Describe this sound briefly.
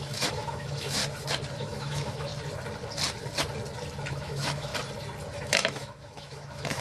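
A knife chopping leafy greens on a metal tray: irregular sharp knocks of the blade striking the tray. Under them runs a steady hum and hiss.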